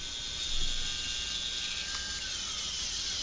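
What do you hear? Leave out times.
Carbide face mill taking a light finishing pass on steel angle iron at about 1700 RPM, a steady high-pitched whine over a hiss.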